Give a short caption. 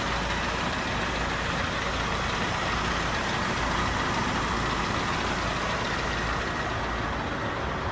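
Scania R580's 16-litre V8 diesel idling steadily.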